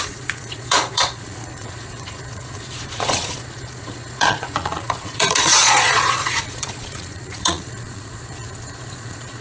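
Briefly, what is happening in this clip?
Metal spoon stirring and scraping minced meat in a stainless steel pot.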